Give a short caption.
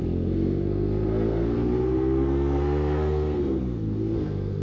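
Bajaj Pulsar 200NS single-cylinder engine, breathing through an aftermarket full-system exhaust, on the move: it climbs in pitch as the revs rise and drops back at each gear change, several times over.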